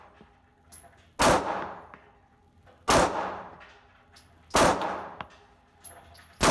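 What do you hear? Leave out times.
Sig Sauer P365 9mm pistol fired in slow, steady succession.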